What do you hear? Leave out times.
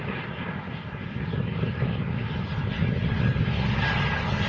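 Boeing 737-800's CFM56-7B turbofan engines on final approach.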